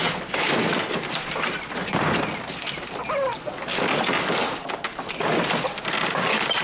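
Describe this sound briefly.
Irregular wooden knocks and thumps from someone climbing down from and reaching into a horse-drawn farm wagon.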